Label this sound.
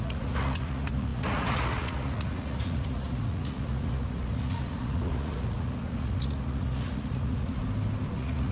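motor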